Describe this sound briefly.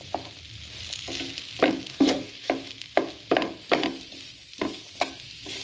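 A slotted wooden spatula stirring and mashing potato filling in a nonstick frying pan over a faint frying sizzle.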